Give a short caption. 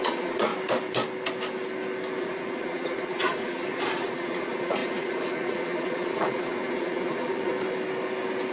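Hardwood boards knocking and tapping against each other as a router-cut through-dovetail joint is pushed together by hand, a snug fit. The knocks come irregularly, singly and in short clusters, over a steady hum.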